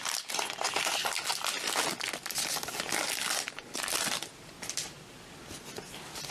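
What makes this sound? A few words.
pack wrapper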